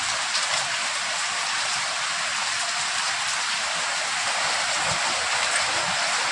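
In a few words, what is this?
rain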